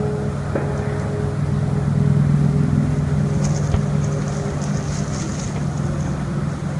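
A motor vehicle's engine idling steadily, with a single sharp click about three and a half seconds in.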